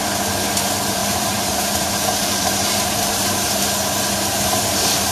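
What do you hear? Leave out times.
Minced beef and onions sizzling steadily as they fry in a pan, stirred with a wooden spatula.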